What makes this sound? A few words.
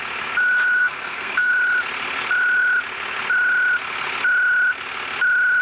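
backup alarm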